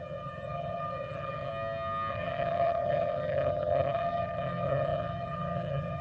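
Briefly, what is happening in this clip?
Federal Signal civil defense sirens, chiefly a Model 5 and a Thunderbolt, sounding a steady test tone made of two close pitches.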